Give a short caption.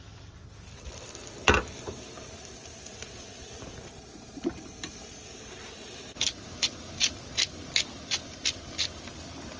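Galley cooking: a quick run of a dozen or so sharp knocks.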